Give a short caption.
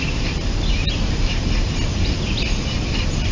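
A steady low rumble with faint bird chirps.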